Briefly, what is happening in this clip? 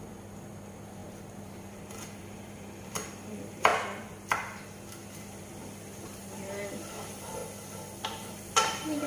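Wooden spatula stirring sliced garlic in oil in a non-stick frying pan, with a few sharp knocks of the spatula against the pan.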